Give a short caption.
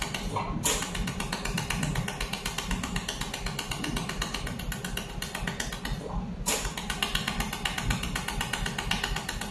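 200 W mold laser welder firing a rapid, steady train of laser pulses, heard as fast even ticking.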